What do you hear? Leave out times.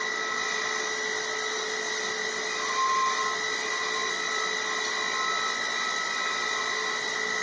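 DATRON M8Cube CNC mill's high-speed spindle whining steadily as a foam-cutting end mill cuts pockets in polyurethane foam.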